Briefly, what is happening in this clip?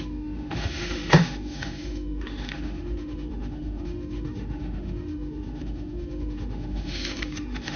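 Wax crayon rubbing and scratching on colouring-book paper as an area is shaded in with green, over a steady low hum.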